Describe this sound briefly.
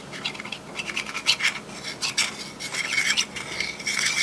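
A small tool scraping and breaking up pressed eyeshadow in its pan.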